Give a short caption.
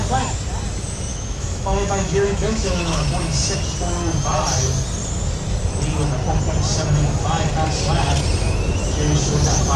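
Radio-controlled oval race cars lapping the track, their motors whining and rising in pitch again and again as they accelerate out of the turns, over a steady low rumble.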